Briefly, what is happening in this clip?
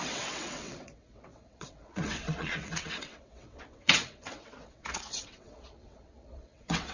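Small objects being handled on a desk: scattered sharp clicks and taps with bursts of rustling, as things are picked up, set down and switched on.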